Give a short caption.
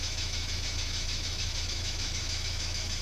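P-SB7 spirit box (ghost box) running, a steady radio-static hiss over a low hum.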